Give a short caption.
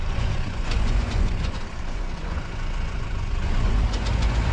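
Off-road jeep's engine running as it drives over a rough track.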